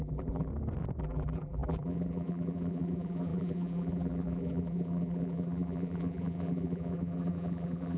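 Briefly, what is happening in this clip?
Classic two-stroke scooter engines running while riding in a group.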